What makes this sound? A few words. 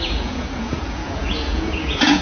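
bird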